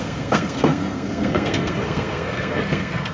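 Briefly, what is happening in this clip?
Steam-hauled train of passenger coaches rolling past, the wheels clicking regularly over the rail joints. The rumble fades steadily as the train draws away, leaving the clicks of the last coaches.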